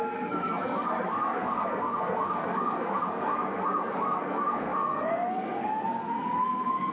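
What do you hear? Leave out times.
Ambulance siren.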